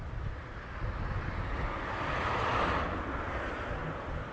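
A vehicle passes by, its tyre and engine noise swelling to a peak about two seconds in and then fading, over wind rumbling on the microphone.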